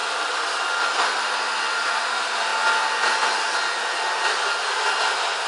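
Electric rotary floor-cleaning machine with a dry pad buffing carpet: a steady motor whine over a rushing hiss, with a few light knocks.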